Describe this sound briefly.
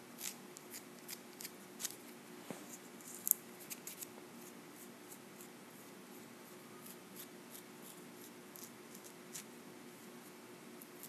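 A dried peel-off face mask being slowly peeled from the skin with the fingernails, giving faint crackling ticks that come in two clusters.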